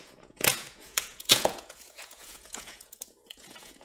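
Cardboard shipping box being pulled open by hand: packing tape tearing and cardboard flaps crinkling. Several sharp rips come early, the loudest about one and a half seconds in, then quieter crackling and rustling.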